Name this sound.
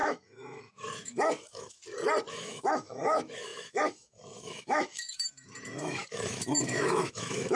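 dog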